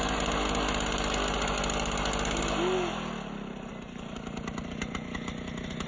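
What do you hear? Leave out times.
Gas-powered ice auger engine running fast.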